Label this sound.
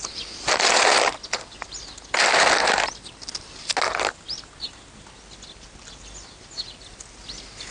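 rustling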